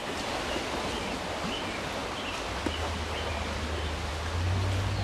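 A creek running steadily: a constant, even rushing hiss. A faint low hum joins it about halfway through.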